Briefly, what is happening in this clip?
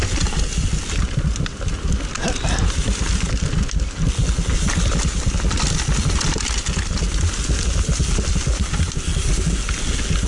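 Trek Remedy mountain bike riding fast down a dirt and stone trail, heard from a camera on the rider: a constant low rumble of wind buffeting and frame vibration on the microphone, with irregular rattles and knocks as the tyres run over roots and stones.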